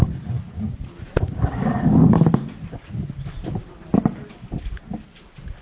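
A room of people getting to their feet: shuffling, scattered footsteps and irregular knocks and thumps of chairs and hymnals, with a denser rumble of movement about two seconds in.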